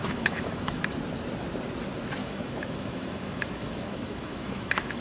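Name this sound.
outdoor ambience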